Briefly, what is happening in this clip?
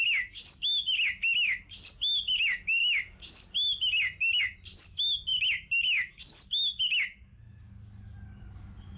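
Orange-headed thrush (anis merah) singing loud bursts of rapid, repeated whistled notes.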